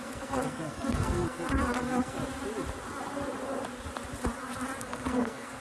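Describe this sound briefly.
Honeybees buzzing at an open hive: a steady hum of many bees, with single bees whizzing past close by now and then, their pitch wavering. Short knocks and clicks come through at intervals.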